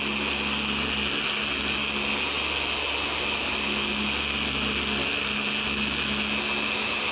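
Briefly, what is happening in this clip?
Griot's Garage G9 dual-action polisher running steadily with a steady hum, its Eurofiber pad working polish over 2000-grit sanding marks in a truck's painted hood.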